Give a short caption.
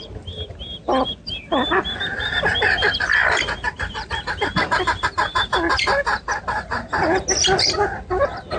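Young chickens clucking and cheeping while they peck rice, with quick pecking taps.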